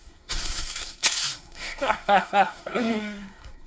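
Foil card-pack wrapper crinkling and tearing for about a second, followed by a few short voice sounds.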